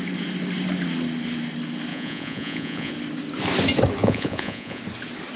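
Fishing reel being cranked steadily on a crankbait retrieve, then a cluster of clicks, knocks and rustling about two-thirds of the way in as the rod is swept back against a sudden heavy weight: a hook set on a big fish that at first felt like a snag on a rock.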